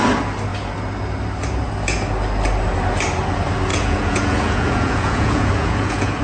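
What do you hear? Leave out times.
Occasional sharp knocks and clinks of kitchen work over a steady low hum.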